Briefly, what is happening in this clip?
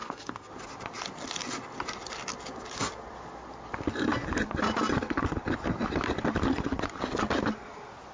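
Metal hand tools clicking, tapping and scraping against a motorcycle engine as the screws of a carburettor-to-engine intake rubber are worked loose.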